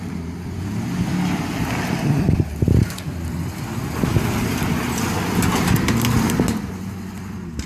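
Ford F-250 pickup truck's engine running as it drives slowly over rough grassy ground, the engine note rising and falling, with twigs and brush crackling under the tyres about halfway through.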